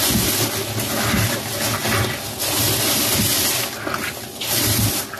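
Rustling and scraping as rubber-gloved hands pick up and move salt-covered mackerel pieces on a wooden cutting board, with a few soft knocks.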